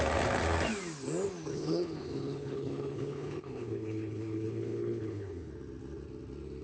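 Suzuki drag motorcycle's engine revved hard on a stand, then the throttle is snapped shut about a second in. It blips twice and settles into a steady idle that drops a little lower near the end, while a high whine slowly falls away.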